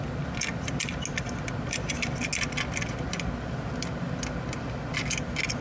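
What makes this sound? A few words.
plastic bag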